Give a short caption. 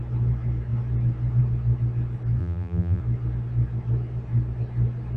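Electric fan running close to the microphone: a steady low hum with a faint hiss.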